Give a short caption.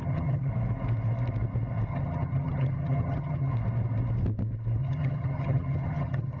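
Steady, loud low rumble of a bicycle rolling on wet pavement, picked up through a handlebar-mounted GoPro as road vibration and wind noise with a constant low hum.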